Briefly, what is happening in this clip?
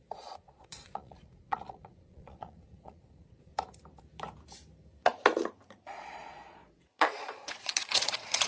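Restocking handling sounds.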